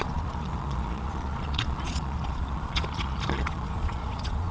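Someone chewing and biting food, with a few sharp crunching clicks spread through.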